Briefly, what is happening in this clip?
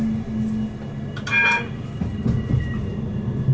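Siemens Avenio low-floor tram running on its track, heard from inside.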